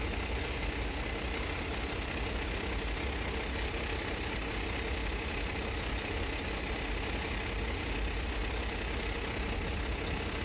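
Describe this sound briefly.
Steady road-traffic noise with vehicle engines running, heaviest in the low end.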